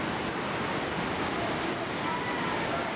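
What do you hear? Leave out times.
Cascata delle Marmore waterfall.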